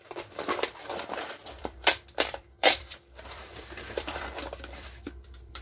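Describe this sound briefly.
The old paper cone and spider of a 12-inch loudspeaker being cut and torn away from its frame by hand: irregular snipping, scraping and ripping sounds with sharp clicks.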